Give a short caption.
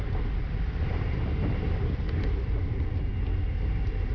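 Steady wind rush and rumble on a bike-mounted action camera's microphone at about 30 mph, mixed with the hum of road-bike tyres in a tight racing bunch.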